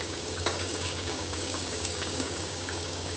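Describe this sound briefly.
Sabudana vadas deep-frying in hot oil in a wok: a steady bubbling sizzle. A few light clicks come from a metal slotted spatula touching the pan as the vadas are turned.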